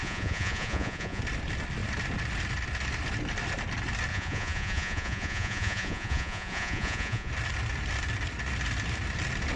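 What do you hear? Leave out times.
Steady wind and rolling noise of a trike riding along a paved path, picked up by the camera's microphone: an even rush heaviest in the low end, with a thin steady high tone running through it.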